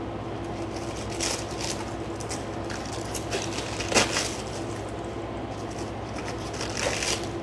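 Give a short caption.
Iceberg lettuce leaves being torn off the head by hand: irregular crisp snaps and crackles as each leaf breaks away.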